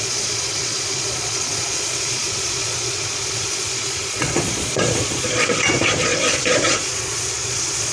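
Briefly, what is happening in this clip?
Sliced onions sizzling as they fry in hot oil in an aluminium pot.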